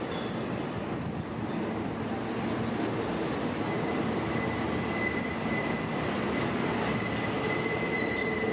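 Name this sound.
subway train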